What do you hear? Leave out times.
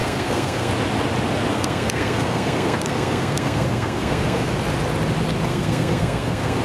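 Small open boat under way across choppy sea: wind buffeting the microphone over the rush and slap of water at the hull.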